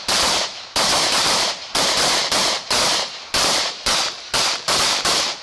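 Rapid pistol fire from several shooters with semi-automatic handguns: loud cracks about two to three a second, each with a short echo.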